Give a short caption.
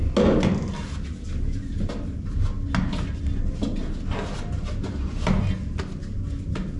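Short knocks and taps of a metal bowl being handled on a hard floor while dough is worked in it.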